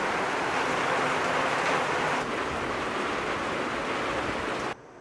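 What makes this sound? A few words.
rain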